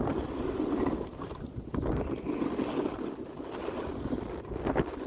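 Wind rushing over the microphone while sliding fast down a groomed ski piste, with the hiss and scrape of edges on the snow coming and going throughout.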